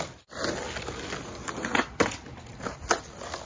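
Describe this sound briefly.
Skateboard wheels rolling over rough, cracked asphalt and concrete.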